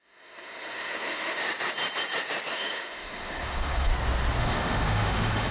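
A high, rhythmic chirping fades in, pulsing about six times a second over a steady high tone. About two and a half seconds in, a low rumble joins it and grows louder.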